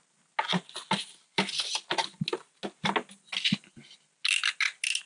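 Light rustling and irregular clicks of double-sided carpet tape and plastic being handled, with a few brief, sharp crackles, like tape pulled from its roll or backing, about four seconds in.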